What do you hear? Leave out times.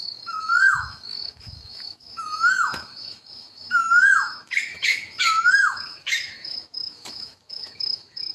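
An insect trills steadily with a fast pulse.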